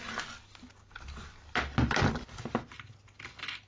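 Knocks and clicks of a rotary hammer's housing being handled and worked apart by hand, with two sharper knocks a little under two seconds in and a brief scrape near the end.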